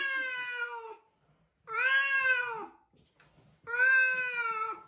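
A domestic cat, the white-and-ginger one, yowling three times in long drawn-out calls, each about a second long and rising then falling in pitch, the first already under way. These are warning yowls at a tabby pressing its face against its head beside the food dish.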